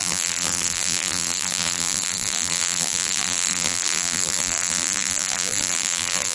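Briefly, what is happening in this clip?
Hand-held bundle of cannon-style firework tubes firing continuously: a steady hiss of spraying sparks packed with dense, rapid crackling and popping.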